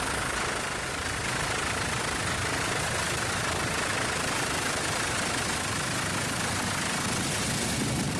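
Helicopter rotor and engine noise, steady and loud, heard from aboard the helicopter.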